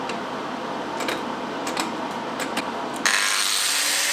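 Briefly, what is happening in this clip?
A few sharp clicks from a car gear lever being worked by hand.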